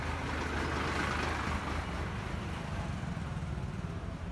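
A vehicle engine running steadily nearby, a low even rumble, with a hiss that swells briefly about a second in.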